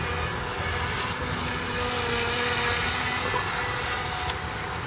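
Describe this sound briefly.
Motor and propeller of a radio-controlled powered paraglider's Parapak unit running in flight.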